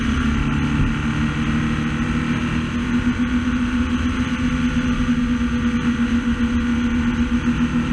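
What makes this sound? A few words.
motorcycle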